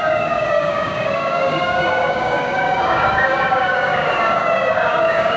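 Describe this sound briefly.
Several fire engine sirens wailing at once, each slowly rising and falling in pitch out of step with the others, over a low rumble of city traffic.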